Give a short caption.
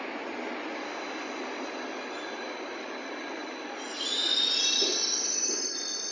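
Berlin U-Bahn HK-type train rolling along with a steady running noise.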